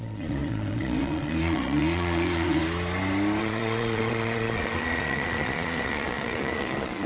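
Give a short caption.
Off-road vehicle engine running at a steady speed.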